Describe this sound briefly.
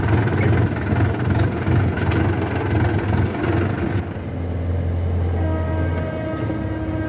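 Diesel engines of a JCB 3DX backhoe loader and a New Holland tractor running steadily at work.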